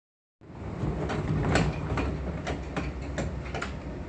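Sliding passenger doors of a JR 415 series electric train closing, heard from inside the carriage, starting about half a second in. Under them runs the carriage's steady low rumble, with a run of sharp clicks and knocks.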